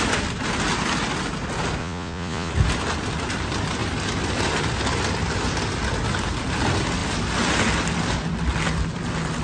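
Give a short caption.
Metallised foil packaging bag crinkling and rustling in irregular bursts as it is pulled and torn off a crated machine, over a steady low hum.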